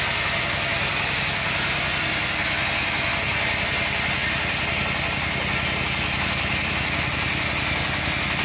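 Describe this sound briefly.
Diesel-driven band sawmill running steadily while its band blade cuts lengthwise through a squared log. The engine's tone sits under a constant high hiss from the cut.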